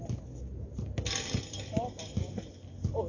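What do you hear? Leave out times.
Pickup basketball game on an outdoor court: irregular thumps of play on the court surface.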